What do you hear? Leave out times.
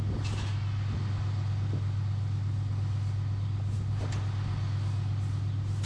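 A loud steady low hum, with a few short clanks and rattles scattered through it, fitting the steel pen panels and chain being knocked as goats are handled.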